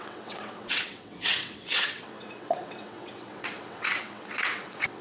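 Pepper grinder twisted over the chicken: short, crunchy grinding strokes about half a second apart, three in a row and then three more after a short pause.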